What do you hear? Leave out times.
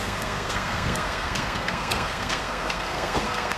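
Heavy wrecker's diesel engine running steadily during the recovery of an overturned truck.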